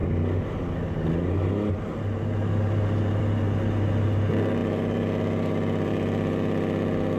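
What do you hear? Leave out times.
Diesel truck engine heard from inside the cab, running steadily under load while driving.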